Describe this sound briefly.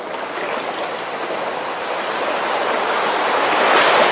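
Heavy storm surf crashing onto rocky ledges.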